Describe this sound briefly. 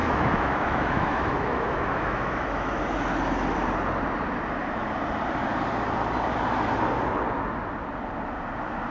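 City road traffic: cars passing with engine hum and tyre noise.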